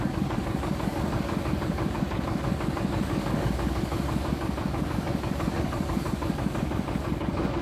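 Motor of a Hindustan sugarcane juice crusher running steadily, with a fast, even knocking beat.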